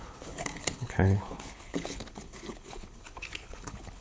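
Folded paper-craft card pieces handled by fingers: faint crinkling with scattered small clicks as the paper tabs are pressed and lifted.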